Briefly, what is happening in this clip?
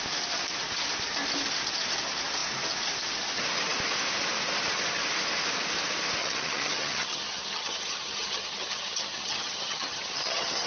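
Heavy rain falling: a dense, steady hiss of rain on wet surfaces and puddles.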